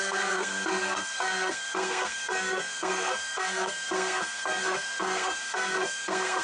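Arduino-driven wire-bending test machine, its motor swinging a lever arm back and forth to bend 1 mm wire over and over for a fatigue test. It makes a steady rhythm of short, even mechanical strokes over a constant motor hum.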